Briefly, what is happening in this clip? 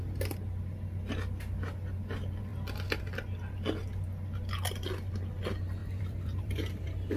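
Close-up crunching and chewing of thin, crisp black chips, a run of short sharp crunches scattered irregularly through the whole stretch. A steady low hum sits underneath.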